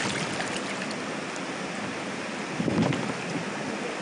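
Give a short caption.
River rapids rushing steadily over rocks.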